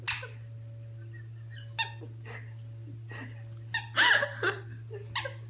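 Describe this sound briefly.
A toddler's squeaky shoes squeaking with her steps: about a dozen short, high squeaks at uneven intervals, some in quick pairs. A steady low hum runs underneath.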